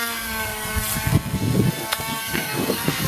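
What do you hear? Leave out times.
Small high-speed rotary tool running with a steady whine that sags in pitch when the bit is loaded, with rough bursts of grinding as it cuts away the plastic moulding of a vacuum-cleaner HEPA filter.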